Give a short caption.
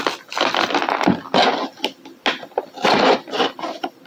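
An action figure's cardboard-and-plastic blister packaging being torn open and handled, in irregular bursts of tearing, crinkling and cracking.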